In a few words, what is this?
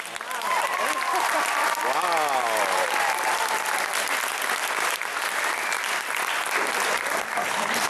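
audience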